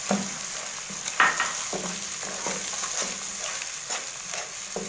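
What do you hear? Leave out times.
Onion and spice masala with freshly added tomato paste sizzling in a nonstick wok while a wooden spatula stirs it, with irregular knocks and scrapes of the spatula against the pan.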